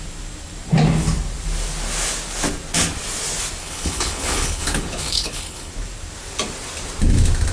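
Unilift elevator: a low machinery hum dies away as the car stops, followed by knocks and clunks of its doors being handled, the loudest a heavy thump near the end.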